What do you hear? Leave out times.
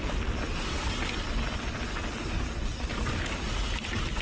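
Mountain bike riding fast down a trail, heard from an action camera's microphone: a steady wind rumble on the microphone, tyres rolling over the trail surface, and irregular clicks and rattles from the bike.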